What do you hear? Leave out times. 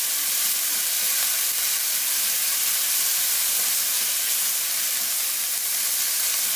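Diced chicken and ginger strips sizzling steadily in hot oil in a nonstick frying pan, with a few faint pops spread through.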